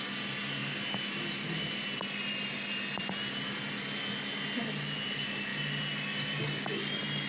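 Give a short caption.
Blade micro RC helicopter's electric motor and rotor whining steadily, the pitch wavering a little as it hovers.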